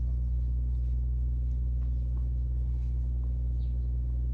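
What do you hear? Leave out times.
Domestic cat purring deeply and steadily while it is stroked, the purr swelling and easing with each breath; a sign that it is content. Birds chirp briefly now and then.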